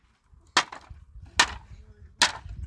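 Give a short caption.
A hand tool striking wooden pallet boards.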